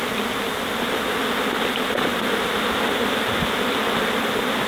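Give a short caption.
Steady buzzing of insects, with a few scattered sharp clicks.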